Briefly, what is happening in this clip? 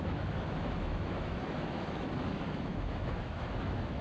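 Steady storm wind rushing over a sailboat's cockpit and buffeting the microphone, with the rough sea washing against the boat, unbroken throughout.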